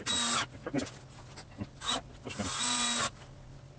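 Cordless drill driving screws into a wooden frame: the motor whines with the screw grinding into the wood in two short runs, one at the start and a longer one nearly three seconds in, with a few small clicks between.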